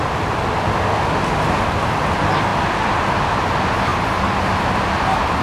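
Steady rushing of a nearby stream, a constant even noise.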